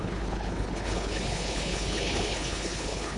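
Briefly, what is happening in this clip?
Chainsaw revving in several bursts as it cuts.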